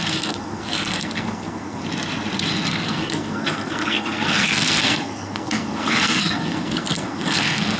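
A Hot Wheels Slidekick die-cast toy car pushed and rolled across a wooden tabletop: several short rolling whirs of its small wheels, with a few sharp clicks in between.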